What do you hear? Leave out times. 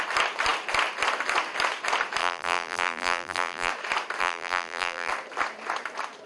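Audience applauding.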